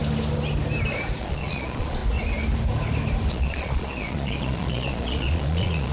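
Small birds chirping, with short twittering calls repeated several times a second, over a low steady drone and a few sharp clicks.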